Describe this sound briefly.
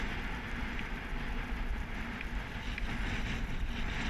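Wind rushing over a helmet-mounted camera with road noise from a road bike in motion.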